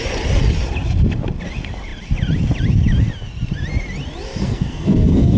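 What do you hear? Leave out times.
Brushless electric motors of RC trucks whining, their pitch rising and falling as the throttle is worked.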